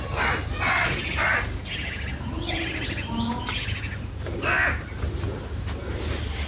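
A crow cawing: four caws in quick succession, about two a second, then fainter calls and one more loud caw a few seconds later.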